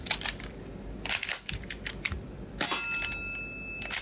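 Metal toy M1911 pistol being worked by hand: a run of light mechanical clicks, then about three seconds in a sharp metal clack that rings on for about a second, and a few more clicks near the end.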